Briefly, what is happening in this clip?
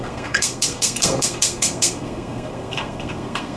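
Eggs being beaten in a bowl.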